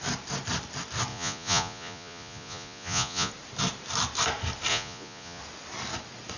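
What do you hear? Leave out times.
Kitchen knife slicing through a mango on a wooden cutting board, in quick short cutting strokes.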